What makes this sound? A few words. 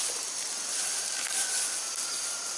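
rooster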